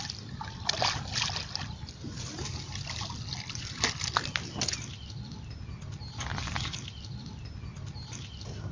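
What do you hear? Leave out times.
Shallow muddy floodwater sloshing and splashing in irregular bursts as mud is dug with a hoe and scooped up by hand, with wet slaps of mud and trickling water.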